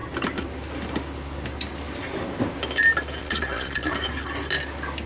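Metal spoon stirring instant coffee in a ceramic mug, a series of light irregular clinks against the mug's side with a brief ring, over a steady low hum.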